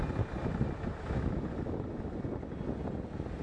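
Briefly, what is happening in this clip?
Diesel farm tractor pulling a sugar-beet trailer drives past close by.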